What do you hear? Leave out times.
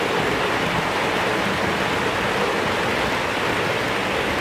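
OO gauge model trains running past on the track, a steady hiss of metal wheels rolling on the rails and motors running.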